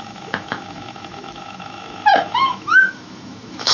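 A woman's stifled laughter behind her hand: a few high, squeaky laughs that rise and fall about halfway through, then a sharp burst of breath near the end.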